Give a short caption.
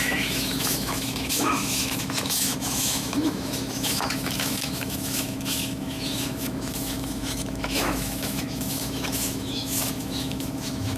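Paper rustling and page turns as the pages, tags and cards of a handmade junk journal are handled: scattered soft rustles and light clicks over a faint steady hum.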